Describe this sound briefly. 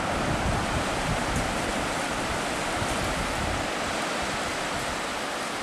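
Surf breaking and washing up a sandy beach, a steady even hiss of waves.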